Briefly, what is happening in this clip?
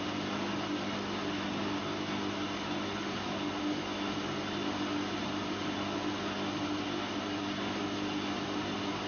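Bosch Maxx 5 front-loading washing machine running, its drum turning the wet laundry with a steady motor hum and the swish of the load.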